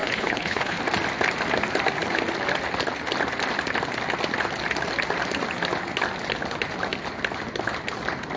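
Crowd of spectators applauding, a dense patter of many hands clapping that eases off near the end.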